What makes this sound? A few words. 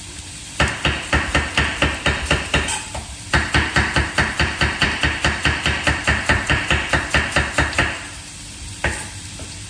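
potato slicing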